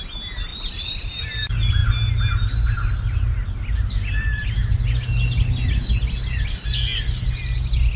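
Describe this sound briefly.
Songbirds chirping and singing in a continuous chorus over a low steady rumble.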